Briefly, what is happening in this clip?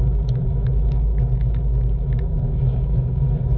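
Wind rumbling over the microphone of a handlebar-mounted camera on a road bike riding at about 20 mph, with a steady hum and scattered small clicks from the bike and road.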